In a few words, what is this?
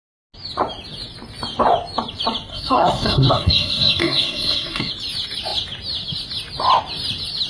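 chicks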